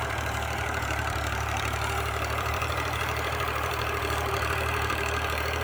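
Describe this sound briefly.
Al-Ghazi farm tractor's diesel engine running steadily under load while dragging a cultivator and wooden plank leveller (suhaga) over plowed soil.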